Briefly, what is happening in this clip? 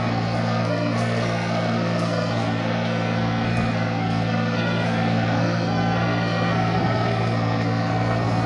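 Taral VST 818 compact tractor's engine running steadily under load as it pulls a plough through the soil.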